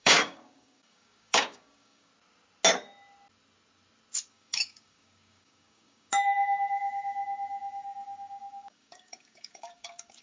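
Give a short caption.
Kitchen and table handling sounds.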